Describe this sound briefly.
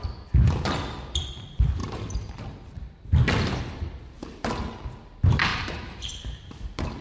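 A squash rally.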